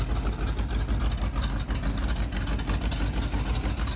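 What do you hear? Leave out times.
Carbureted V8 engine running steadily at idle, loud and low. The owners suspect its timing is way off and that it is down a couple of cylinders.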